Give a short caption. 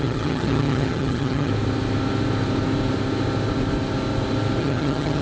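A fishing boat's engine running steadily under way, a constant hum of several tones, with the rush of wind and water passing the hull.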